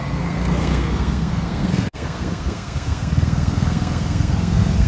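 Motorcycle running along the road, its engine rumble mixed with wind noise on the microphone and passing traffic. The sound cuts out for an instant about two seconds in.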